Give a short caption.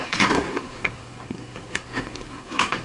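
Plastic Scalextric slot-car track pieces being slid over a board and pushed together, with scattered clicks and knocks as the joints and borders fit and rubbing between them.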